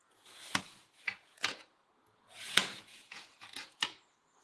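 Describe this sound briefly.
A knife cutting watermelon into slices on a metal tray.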